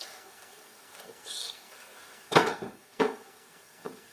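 Explore Scientific AR102 refractor tube being set down into its metal tube rings: a few light clicks, then two sharp knocks less than a second apart just past halfway, and a softer knock near the end.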